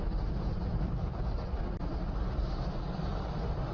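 Falcon 9 rocket's first stage, its nine Merlin engines firing during the climb shortly after liftoff: a steady, loud, deep rumble.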